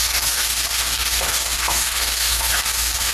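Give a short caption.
Sliced garlic frying in olive oil in a frying pan.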